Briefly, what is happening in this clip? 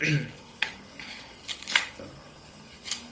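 Metal-on-metal clicking and clattering as a worn ball bearing is worked off an electric motor's rotor shaft in a steel bench fixture.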